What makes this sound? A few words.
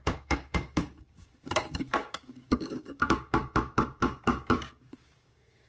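hammer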